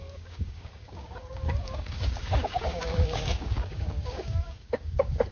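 Backyard hens clucking as they forage, with drawn-out clucks in the middle, then a quick run of short sharp taps near the end.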